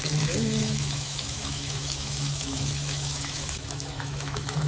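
Tomato slices and spinach frying in oil in a nonstick pan: a steady sizzle with small crackles and pops.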